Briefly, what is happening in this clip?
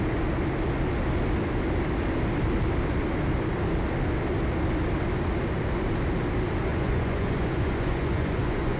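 Electric motor and propeller of an FPV plane running steadily at cruise throttle, a constant drone under loud airflow noise on the onboard camera.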